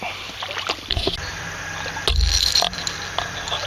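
Handling noise on the camera's microphone: scattered knocks and rubbing, with a louder rumbling scrape for about half a second a little past halfway.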